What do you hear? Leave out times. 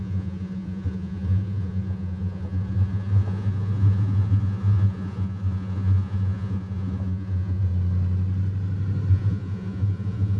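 1961 Ford F250 pickup's engine idling steadily.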